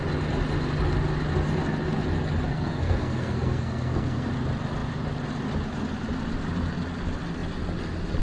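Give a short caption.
Street ambience with a vehicle engine running.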